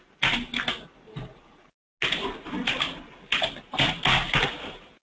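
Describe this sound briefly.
Computer keyboard keys clicking as a number is typed in, in about five short bursts of quick keystrokes with pauses between.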